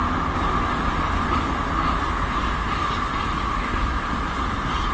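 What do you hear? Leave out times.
ST44 (M62-class) diesel-electric locomotive's two-stroke V12 diesel working hard as it pulls away with a freight train.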